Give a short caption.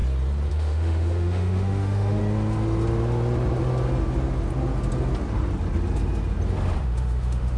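Porsche 911 race car's flat-six engine, heard from inside the cabin while driving.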